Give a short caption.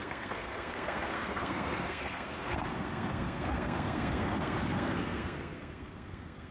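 Ocean surf.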